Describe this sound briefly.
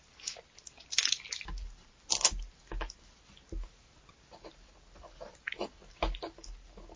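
Close-miked wet mouth sounds of raw live webfoot octopus being chewed and sucked: sticky smacks, squelches and sharp clicks, dense and irregular.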